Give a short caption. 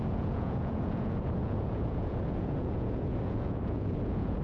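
Yamaha MT-07 parallel-twin engine running at a steady pitch at speed, mixed with heavy wind rush on the microphone.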